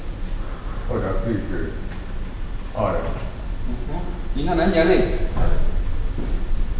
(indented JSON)
{
  "title": "budapest, trafo, theatre hall",
  "date": "2011-03-11 14:45:00",
  "description": "inside the theatre hall of the cultural venue rafo- technical setup of a play - hungarian technicians talking\ninternational city scapes - social ambiences, art spaces and topographic field recordings",
  "latitude": "47.48",
  "longitude": "19.07",
  "altitude": "108",
  "timezone": "Europe/Budapest"
}